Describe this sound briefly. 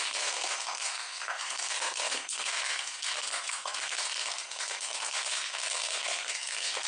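MoYu WeiLong GTS 2 3x3 speedcube being turned fast in the hands: a continuous rapid clatter of plastic pieces clicking as the layers turn.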